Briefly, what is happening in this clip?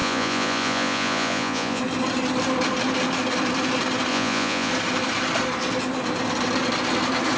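Automatic steel wire straightening and cutting machine running: the rotating straightener makes a loud, steady mechanical hum with a held tone.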